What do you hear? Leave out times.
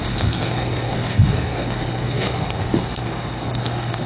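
KATO N-gauge model train running on the track: a faint steady rolling hiss over a low hum, with three sharp clicks spread through it.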